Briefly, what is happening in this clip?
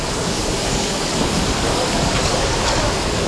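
Steady, loud roar of a commercial kitchen line: ventilation hood and gas burners running.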